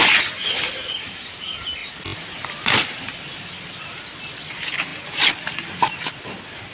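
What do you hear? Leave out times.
Leaves rustling and a few scattered sharp clicks and snaps.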